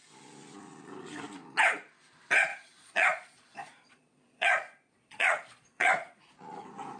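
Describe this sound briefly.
A puppy barking at an unfamiliar light-up toy: about a dozen sharp single barks at uneven intervals.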